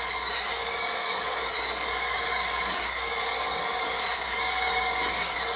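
Surface grinder's stone wheel (100–110 grit) grinding the flat of a steel knife blade held on a magnetic chuck and wetted with WD-40. The grinding hiss is steady, with a faint high note coming and going about once a second as the table makes quick back-and-forth passes.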